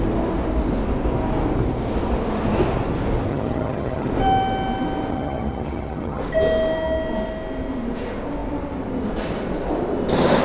Tateiwa, Iizuka, Fukuoka, Japan - Suitcase
Some sounds familiar to Shin Iizuka Station.
福岡県, 日本, May 2018